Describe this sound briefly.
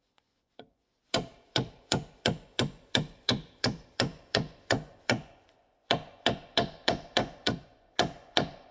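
Rapid hammering on a roof log.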